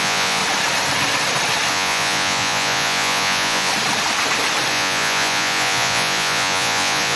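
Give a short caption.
Small waterfall pouring over rock: a steady, even rush of falling water.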